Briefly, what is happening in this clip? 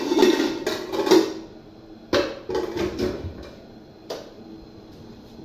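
Metal pots and pans clanking against each other as they are shifted and pulled out of a kitchen cabinet, with cabinet-door knocks. The clatters come in five or so separate bursts.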